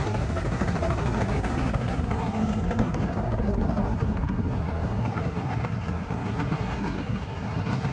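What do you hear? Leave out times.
Vale of Rheidol narrow-gauge 2-6-2 tank steam locomotive working a train away and passing close, with its exhaust and running gear heard.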